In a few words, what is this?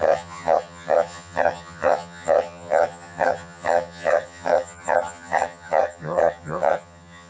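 dog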